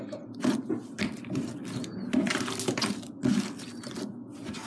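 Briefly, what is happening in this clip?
Glow-in-the-dark slime being stretched, folded and pressed by hand, giving a long run of sharp, irregular sticky pops and clicks.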